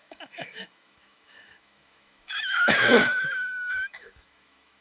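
A person's wordless vocal sound about halfway through: a sudden outburst trailing into a high held note for a second or so, after a short stretch of near quiet.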